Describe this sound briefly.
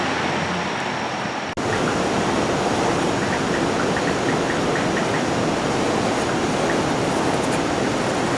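Steady rushing noise like running water or heavy rain.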